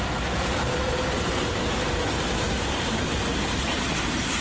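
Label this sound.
freight train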